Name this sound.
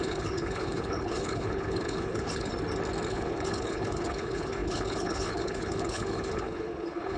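milling machine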